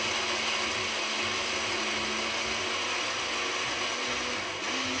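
Electric countertop blender running at full power, grinding soaked almonds with water and cardamom seeds into a fine paste. The motor's whine rises in pitch about four and a half seconds in.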